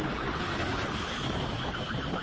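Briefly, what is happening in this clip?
Motorcycle engine running hard at speed with wind rushing past, and a siren wailing in rising and falling glides.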